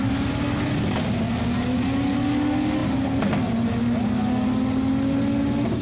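Turbocharged front-wheel-drive drag cars making a full-throttle pass down the strip, loud, engine pitch climbing through the gears. It breaks with a sharp shift about a second in and again about three and a half seconds in, then falls away near the end.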